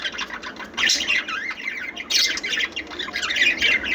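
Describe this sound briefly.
A flock of budgerigars chirping and chattering, many short high calls overlapping in dense clusters.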